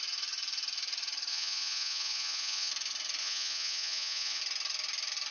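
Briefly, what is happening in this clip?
Homemade oscillating-cylinder model steam engine running fast on live steam from its copper vertical boiler: a steady hiss of exhausting steam mixed with the engine's mechanical running.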